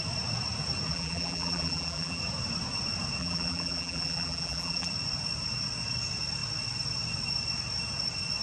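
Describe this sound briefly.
Steady, unbroken high-pitched drone of insects, over a low rumble.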